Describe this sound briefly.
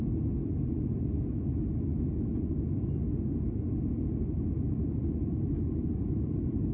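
Steady cabin noise inside a Boeing 737-900 in flight: the CFM56-7B engines and the airflow past the fuselage make an even, unchanging drone, weighted to low pitches.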